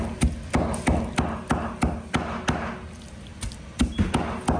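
Knife chopping fish fillet on a cutting board, mincing it into paste with steady strikes about three a second. The strikes stop briefly about three seconds in, then start again.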